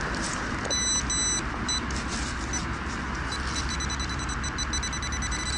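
Metal-detecting pinpointer probing a freshly dug hole: a few short high beeps about a second in, then a continuous high beep from about halfway on as the probe comes up on the buried metal target.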